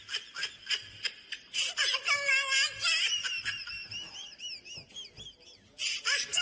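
High-pitched laughter in quick, rhythmic bursts. It thins out around the middle and breaks out again loudly near the end.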